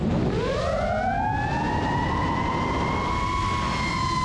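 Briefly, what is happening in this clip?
GEPRC Mark5 FPV quadcopter's motors and propellers whining at a high, steady pitch.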